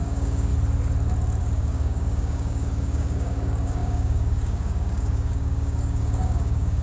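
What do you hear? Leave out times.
Boat engine running steadily while trolling, a deep even drone heard from inside the wheelhouse.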